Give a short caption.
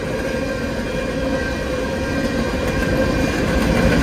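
Freight locomotive's horn sounding for the crossing: a held blast, a short one.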